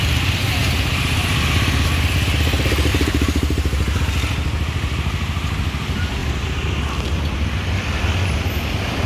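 Busy street traffic: motorbikes and cars driving past close by, with a steady low hum of engines and tyres. One engine passes very near about two and a half seconds in.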